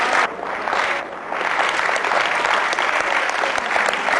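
Theatre audience applauding, a dense clatter of many hands clapping that dips briefly twice and then cuts off abruptly near the end.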